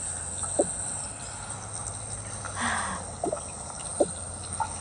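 A few light, sharp clicks over a steady high hiss and a low hum.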